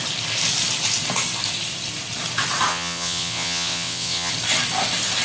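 Eggs frying in oil in a small pan, a steady sizzle, with a few faint scrapes and taps of a spoon against the pan as the egg is turned.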